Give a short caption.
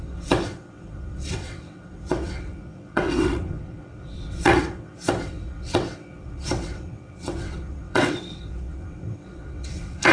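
Kitchen knife cutting tomatoes into wedges on a wooden chopping board.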